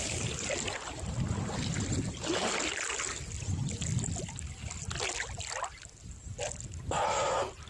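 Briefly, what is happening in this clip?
Water sloshing and splashing close up in uneven bursts, from movement through the water.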